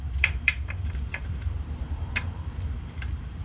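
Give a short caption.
Scattered light metallic clicks and knocks as a Pontiac G8's catalytic converter is worked loose from the exhaust by hand, over a steady low hum and a steady high-pitched tone.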